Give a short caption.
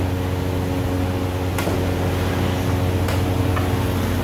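Steady mechanical hum, like a fan or cooling appliance.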